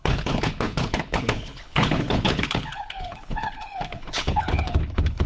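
A rapid run of thunks and knocks, with a voice heard from about two and a half to four and a half seconds in.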